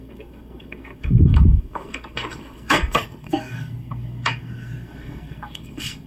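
Handling noise from a phone being moved about while filming: a short low rumble about a second in, then a few scattered sharp clicks and taps.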